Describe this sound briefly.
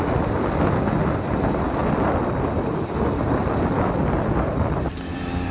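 Small 80cc bike engine running as it rides over a bumpy dirt lane, with heavy wind noise on the microphone.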